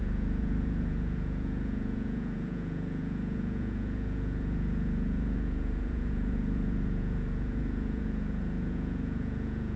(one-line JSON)
{"title": "lietzow, spitzer ort: kleinkläranlage - the city, the country & me: small sewage treatment plant", "date": "2013-03-05 15:54:00", "description": "pump of a small sewage treatment plant\nthe city, the country & me: march 5, 2013", "latitude": "54.48", "longitude": "13.51", "timezone": "Europe/Berlin"}